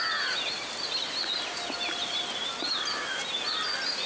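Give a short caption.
Crows cawing in repeated series of two to five caws.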